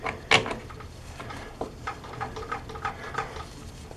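Gloved hands handling metal parts at an ATV's rear axle end: one sharp click about half a second in, then a run of faint small ticks and clicks.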